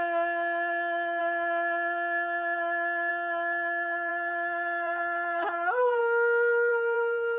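A woman humming one long, steady note that starts suddenly, then slides up to a higher note about five and a half seconds in and holds it.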